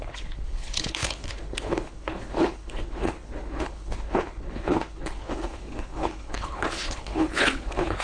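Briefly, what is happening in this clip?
Close-miked crunching and chewing of matcha shaved ice: a dense run of brittle crunches.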